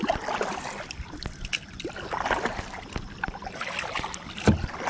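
Kayak paddle strokes: the blades dip and pull through calm lake water with splashes and drips, swelling with each stroke. A single sharp knock sounds near the end.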